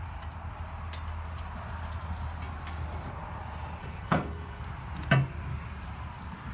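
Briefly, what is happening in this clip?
A 1998 Chevy sweeper truck's engine idling as a steady low hum.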